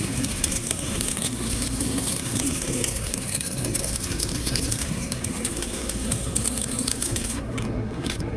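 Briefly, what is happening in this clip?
Electric arc welding on a steel truck spring-balance pin held in a lathe chuck: a steady crackling hiss from the arc. The hiss drops out briefly a few times when the arc stops.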